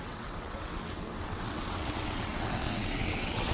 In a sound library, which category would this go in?
Sound effects > Vehicles